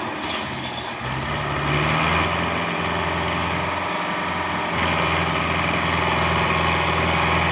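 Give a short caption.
Diesel engines of a Daewoo wheeled excavator and farm tractors running as the excavator loads soil.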